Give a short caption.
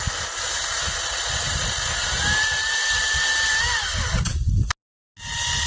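Makita electric chainsaw running and cutting through maple limbs: a high motor-and-chain whine whose pitch sags and recovers as the bar loads in the wood.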